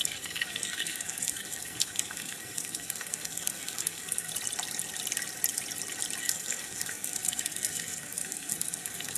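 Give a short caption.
Aquarium air bubbler and filter running: a steady fizz of bubbles and trickling water.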